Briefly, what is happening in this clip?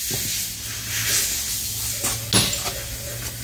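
Club hammer striking steel again and again, knocking the rear wheel hub bearing out of a GMC Acadia's knuckle.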